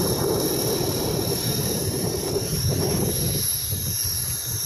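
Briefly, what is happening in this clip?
Align T-Rex 450 electric RC helicopter hovering, with a steady high-pitched whine from its brushless motor and rotor head.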